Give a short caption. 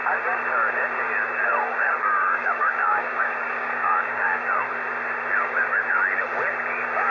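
Speaker audio from the AD5GH Express Receiver, a homebrew HF amateur-band receiver in upper-sideband mode, as its tuning dial is turned up through the 20-metre band. There is a steady, narrow-band hiss of band noise, and garbled single-sideband voices slide up and down in pitch as the tuning sweeps past them.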